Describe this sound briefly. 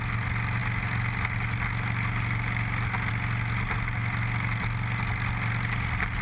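Cruiser motorcycle engine running steadily under way, with wind rushing over the bike-mounted microphone.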